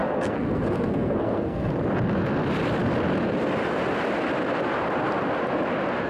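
Steady rush of air blowing hard across a skydiver's camera microphone in flight.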